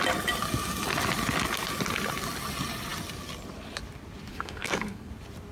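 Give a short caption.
Frozen raspberries tumbling from a paper packet into a stainless steel pot, with the packet crinkling and rustling.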